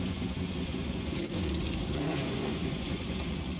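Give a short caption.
Two Yamaha 650 parallel-twin motorcycles, a 1974 TX650A and a 1979 XS650 flat-tracker enlarged to 750cc, run at low revs as they ride slowly in and come to a stop.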